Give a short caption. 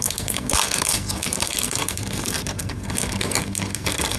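Cellophane wrap being pierced and torn off a cardboard box, crinkling and rustling in irregular bursts with a few sharp clicks.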